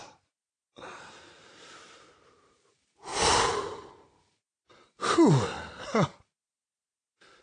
AS012949 relief
voice of user AS012949
comfort, solace, relief, male, human, man, vocal, voice, wordless, consolation, cheer